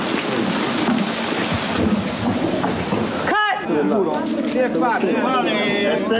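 Steady heavy rain for the first three and a half seconds. It cuts off abruptly, and one loud voice calls out once, rising and falling in pitch, followed by several people's voices talking.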